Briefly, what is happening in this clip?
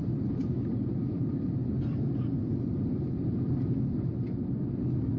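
Steady low rumble of a jet airliner's cabin on descent: engine and airflow noise at an even level, with a few faint clicks.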